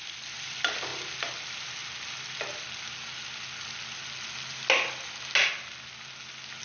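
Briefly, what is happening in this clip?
Cubes of milk cheese frying in an oily tomato gravy in a nonstick wok, a steady sizzle.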